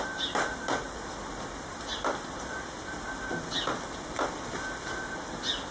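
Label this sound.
bird pecking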